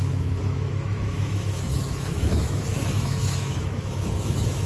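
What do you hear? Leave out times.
Outboard motor of a small open fishing boat running steadily under way, with the hull thumping and splashing through choppy water and wind on the microphone.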